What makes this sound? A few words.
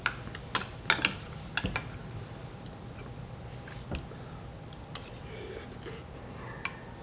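spoon and bowl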